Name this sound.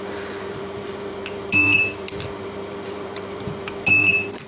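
spot welder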